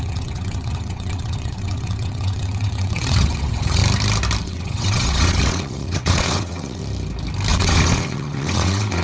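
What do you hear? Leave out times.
1956 Chevrolet 235 cubic-inch inline-six running through straight-piped dual exhaust with split headers and no mufflers. It idles steadily, with the throttle blipped several times into short revs that rise and fall back to idle.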